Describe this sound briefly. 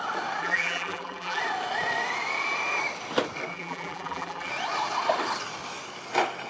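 Electric radio-controlled truck's motor and drivetrain whining, rising and falling in pitch as the throttle is worked through a lap.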